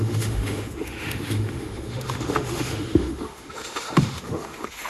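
Baitcasting reel being cranked as a hooked fish is reeled in beside a kayak, with water splashing. A low steady hum runs for the first couple of seconds, and two sharp knocks come about three and four seconds in.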